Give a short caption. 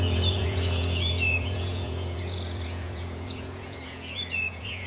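Small songbirds chirping and twittering over a steady low hum, the whole sound fading out gradually.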